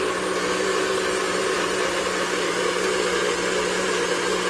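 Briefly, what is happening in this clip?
Personal bullet-style blender motor running under load through a thick mix of apple, whole lemon with peel, ginger and habanero, which is a bit hard to blend.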